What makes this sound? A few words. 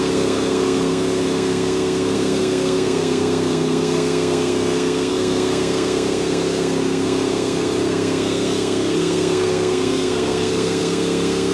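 truck engine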